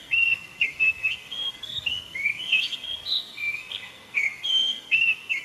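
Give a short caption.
Oriental magpie-robin singing.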